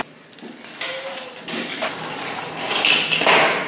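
A small 3D-printed plastic cart rattling and clattering down a roller coaster track made of craft sticks. The clatter starts about a second in and grows loudest near the end.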